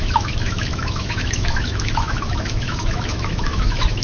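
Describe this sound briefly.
Spice masala frying in hot oil in a steel karahi: a steady crackling sizzle with a low hum underneath.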